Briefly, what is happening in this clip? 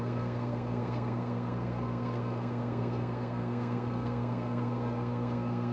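Microwave oven running: a steady low hum with a fainter, higher steady tone above it.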